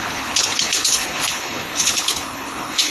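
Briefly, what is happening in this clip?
Kitchen knife chopping a red onion held in the hand over a ceramic plate.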